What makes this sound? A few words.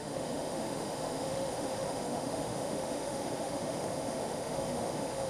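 jet torch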